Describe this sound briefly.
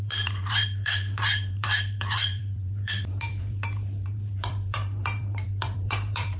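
Cutlery clinking repeatedly against a ringing dish.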